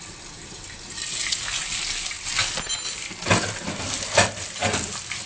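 Fish frying in hot oil in a wok, sizzling. It is muffled under a glass lid at first, then louder about a second in with crackling spatter pops as the lid comes off, and a brief clink of the glass lid near the middle.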